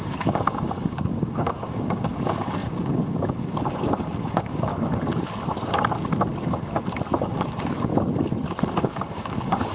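Wind buffeting the microphone of a camera on a sea kayak's bow, with choppy sea water splashing against the kayak's hull. Near the end comes a sharp knock, then a moment of muffled quiet.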